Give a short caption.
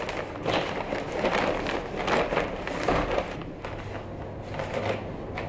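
Plastic bags rustling and crinkling as clothes are handled and packed into them, in short irregular bursts.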